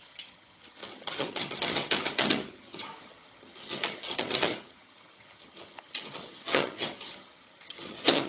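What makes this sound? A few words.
utility knife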